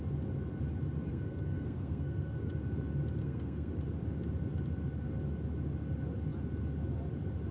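Cabin noise of a Boeing 737-700 climbing after takeoff: its CFM56-7B turbofan engines and the rushing air make a steady, loud, low roar, with a few faint steady whines above it.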